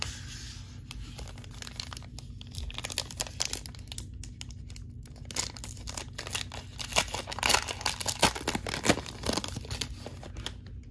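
Foil wrapper of a Mosaic basketball card pack crinkling in the hands and being torn open, the crackle thickest in the second half. It stops about ten seconds in as the cards come out.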